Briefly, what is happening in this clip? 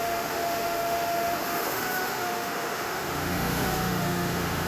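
A 20 hp Honda V-twin engine runs steadily, driving the hydraulic pump of a homemade 24-ton box-wedge log splitter. Its tone wavers and dips as the ram pushes logs through the wedge. A few sharp knocks and cracks of wood being split or dropped stand out.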